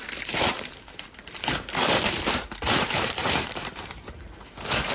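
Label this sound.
plastic bag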